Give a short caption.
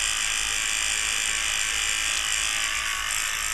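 Small electric fan running steadily: a low motor hum under an even hiss of moving air.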